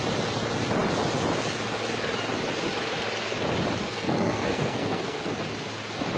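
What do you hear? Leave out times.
Helicopter's rotor and turbine running at full power as it lifts off and climbs away, a loud steady din with a low hum.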